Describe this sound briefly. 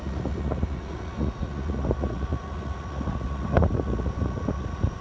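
2010 Mack Metroliner tray truck running while its beavertail loading ramps are lowered, with a steady low engine rumble and a steady machine whine. Scattered clanks and knocks are heard.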